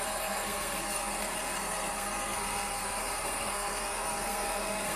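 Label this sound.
overlock machine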